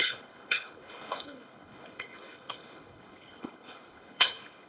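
Metal fork clinking against a plate while salad is picked up: about six short, sharp clinks, the loudest near the end.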